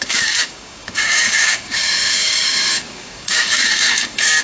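Tape transport mechanism of a Sony TCD-D3 DAT Walkman running with its cover off: small motors whir and gears click as it shifts mode. There are two bursts of quick clicks and whirs, about a second in and again near the end, with a steady whir for about a second in the middle.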